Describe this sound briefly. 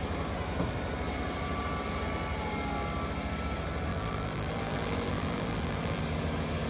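Diesel tractor engine running steadily under heavy load, a deep drone whose pitch shifts up and down a little.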